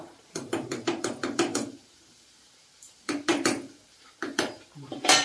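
Metal slotted spoon clinking against an iron kadai: a quick run of about six taps, then a few more spaced taps, the last the loudest.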